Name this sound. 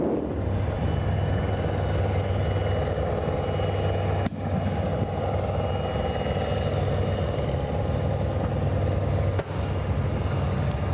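vehicle engine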